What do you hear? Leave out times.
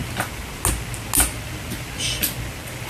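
Freezer-chilled slime, still soft, being poked and squeezed by fingers, giving sharp clicks and pops from trapped air.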